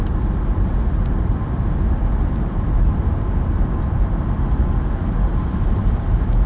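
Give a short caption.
Steady road noise of a car cruising at motorway speed, heard from inside the cabin: a constant low rumble of tyres and engine.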